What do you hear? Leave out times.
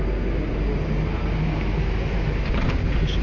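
Steady low background rumble of an outdoor urban yard.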